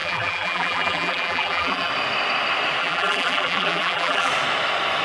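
Scale radio-controlled Mercedes-Benz SK truck driving, its sound running steadily like a truck engine with a few short air-brake hisses.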